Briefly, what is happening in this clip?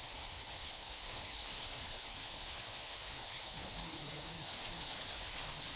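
A colony of thousands of roosting cave bats squeaking and chittering together, a steady high-pitched hiss-like din.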